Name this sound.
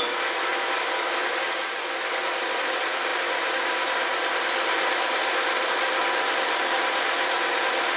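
metal lathe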